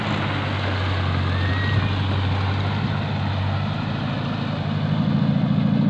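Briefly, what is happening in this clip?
Off-road 4x4's engine running steadily as it wades through a river, with water churning and splashing around the wheels.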